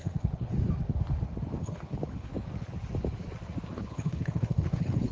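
The 149cc air-cooled four-stroke engine of a Hammerhead GTS 150 go-kart idling, a steady rapid low putter.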